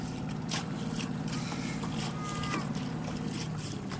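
A small boat under way: a steady low engine hum, with water splashing and slapping against the hull.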